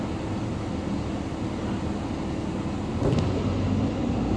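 City bus engine heard from inside the cabin, running with a steady low hum. About three seconds in there is a short sharp click, and then the engine grows louder as the bus moves off.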